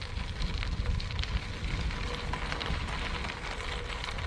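Bicycle tyres rolling over a gravel road: a steady crackling crunch of small stones, with a low rumble underneath.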